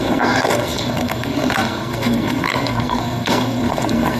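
Trading-card booster pack wrapper crinkling and tearing as it is worked open by hand: a scatter of sharp crackles and snaps, the loudest about three and a half seconds in.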